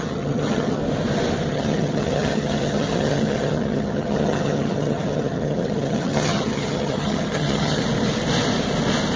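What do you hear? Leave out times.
Heavy thunderstorm downpour driven by gusting wind, a loud, steady wash of rain heard from behind a window.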